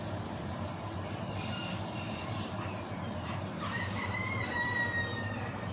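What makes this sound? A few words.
rooster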